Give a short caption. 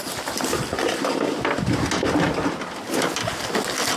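Camping gear being handled.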